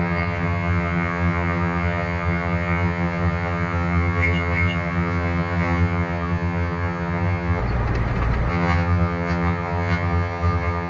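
Steady engine drone and road noise heard from inside a moving vehicle's cabin, with two short high clicks close together about four seconds in.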